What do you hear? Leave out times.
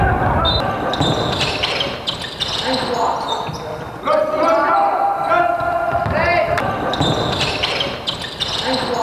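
Basketball game sounds in a sports hall: a ball bouncing on the court, mixed with players' voices calling out.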